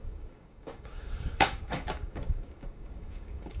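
Hard plastic graded-card slabs being handled and swapped: a few sharp clicks and knocks, the sharpest about one and a half seconds in.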